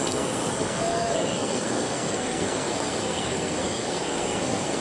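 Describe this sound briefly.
Steady hiss of rain falling on a river.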